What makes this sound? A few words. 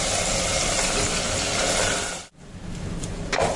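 frying food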